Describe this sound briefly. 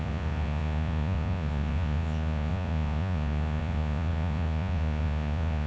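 Interior drone of a Wright Solar-bodied Scania single-deck bus cruising: the engine pulls steadily under load, mixed with road and tyre noise, and a faint steady whine sits above it.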